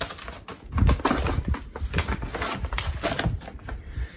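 Crinkling and rustling of stiff white Meal, Cold Weather ration bags being handled, set down on a pile and pulled from a cardboard case: a busy run of crackles and light knocks that thins out near the end.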